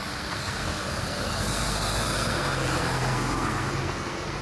Soundscapes > Urban
Bus moving at 25kmph (1)
Bus moving at 25 Kilometers per hour: Rusty sound of gravel on the road, revving engine, street background sound. Recorded with Samsung galaxy A33 voice recorder. The sound is not processed. Recorded on clear afternoon winter in the Tampere, Finland.
Bus, Street, Traffic